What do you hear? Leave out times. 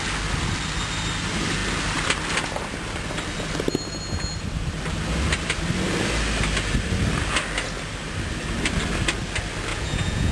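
Jeep Wrangler Unlimited Rubicon's 3.8-litre V6 running at low revs with a steady low rumble as the Jeep crawls over rocks through a shallow creek, with scattered clicks and knocks from the tyres and rocks.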